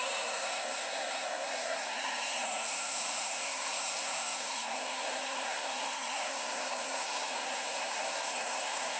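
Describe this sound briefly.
Electric saw-head attachment on a radio-controlled Liebherr 956 excavator model, running steadily and cutting into a log, with the model's motors whining underneath.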